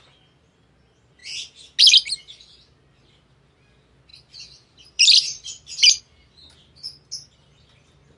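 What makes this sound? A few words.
lovebird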